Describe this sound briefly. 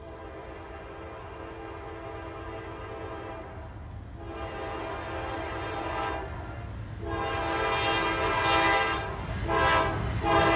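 Norfolk Southern freight train passing close by.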